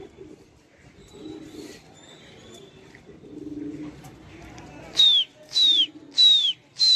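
Pigeons cooing softly. About four and a half seconds in comes a run of loud, sharp falling whistles, nearly two a second: a pigeon flyer whistling to drive the birds up.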